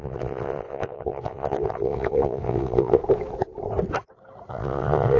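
Muffled underwater sound from a camera submerged in a swimming pool: dull water noise with scattered soft knocks while a dog paddles overhead, and a louder falling tone near the end.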